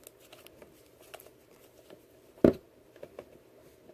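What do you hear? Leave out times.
Homemade slime being stretched, folded and pressed by hand, with small sticky clicks and crackles throughout.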